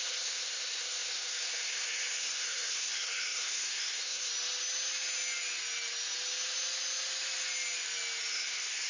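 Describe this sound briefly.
Electric angle grinder with an abrasive disc grinding a wooden block. Its steady whine dips in pitch several times as the disc bites under load.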